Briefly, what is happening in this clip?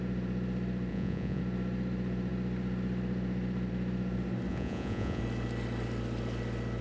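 A boat's engine running steadily at low revs.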